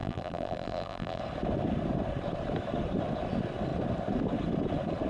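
Wind buffeting the microphone in uneven low gusts, getting stronger about one and a half seconds in, over a steady hum.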